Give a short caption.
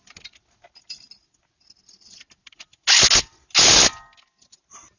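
A Milwaukee cordless power tool running in short bursts: a few quick clicks.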